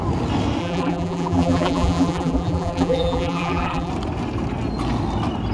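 Several dogs eating food off the ground, with scattered small clicks of chewing and gulping over a steady low background noise and a few faint, short high calls.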